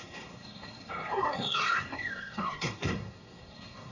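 A door creaking open in a long, wavering creak that slides up and down in pitch, followed by two sharp knocks about a quarter second apart. A faint steady high tone runs underneath.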